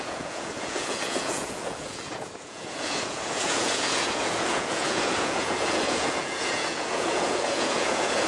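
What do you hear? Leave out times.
Intermodal freight train cars (trailers and double-stack containers) rolling past close by, a steady rumble of wheels on rail with regularly spaced wheel clicks.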